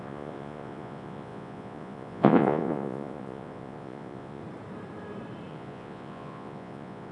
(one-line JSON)
{"title": "Rao Tularam Marg, West End Colony, Block C, Vasant Vihar, New Delhi, Delhi, India - 16 Concrete Fall", "date": "2016-02-18 10:13:00", "description": "Recording of a distant motorway construction sounds.", "latitude": "28.57", "longitude": "77.16", "altitude": "243", "timezone": "Asia/Kolkata"}